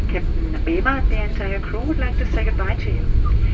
Berlin, Tegel Airport - landing
(binaural) landing at the Tegel airport. hum of the engines, the mics could't handle the pressure of the actual landing so there is some distortion. Crew welcoming the passengers to Berlin (this is always strange - they just arrived as well :). Plane circling on the runway, people unbuckling their belts, taking out hand luggage.